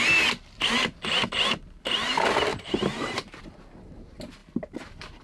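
Cordless drill boring down through a wooden floor in a run of short trigger bursts, its motor whine rising and falling with each one. The drilling stops about three seconds in, leaving a few faint clicks and knocks.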